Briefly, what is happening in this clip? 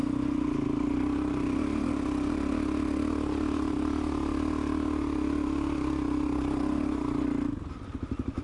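Dirt bike's single-cylinder four-stroke engine held at steady high revs.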